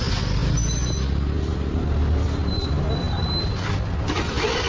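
Street noise in a busy market lane: a loud, rough low rumble throughout, a few brief high squeals, and two bursts of hiss near the end.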